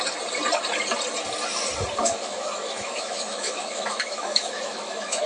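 Close-up wet mouth noises of someone nibbling a piece of mint chocolate, with many small clicks and crackles.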